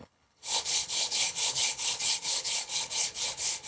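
Carbon-fibre part rubbed back and forth by hand on sandpaper, a rhythmic rasping scrape of about five strokes a second that starts suddenly about half a second in.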